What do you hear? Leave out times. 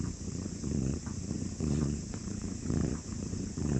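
Domestic tabby cat purring faintly while being stroked.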